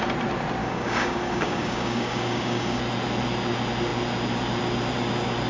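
Brief metal clinks as the part is set in the vise, then a TIG welding arc running with a steady, even hum and hiss while a bushing is fillet-welded onto a manual-transmission shifter stick.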